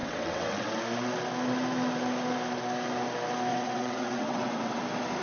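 Homeleader 70 oz professional countertop blender running, blending a berry smoothie: the motor spins up over about a second, runs steadily at high speed, then cuts off suddenly near the end.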